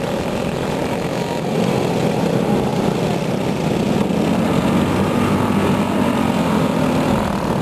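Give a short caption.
A pack of dirt karts with Briggs & Stratton flathead single-cylinder engines racing, several small engines buzzing together and rising and falling in pitch as they go around.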